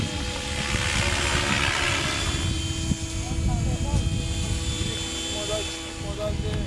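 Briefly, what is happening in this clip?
GAUI X7 electric radio-controlled helicopter flying overhead: a steady whine of motor and rotor blades, with people talking nearby.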